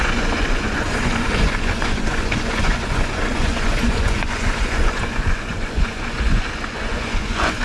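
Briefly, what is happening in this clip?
Wind and riding noise on a GoPro's microphone during a mountain bike ride: a continuous rushing noise with a strong low rumble.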